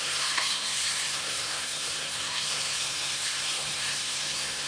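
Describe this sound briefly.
Chunks of chicken breast sizzling steadily in hot vegetable oil in a metal pot over high heat while being stirred with a wooden spoon, with a few faint clicks as it is stirred.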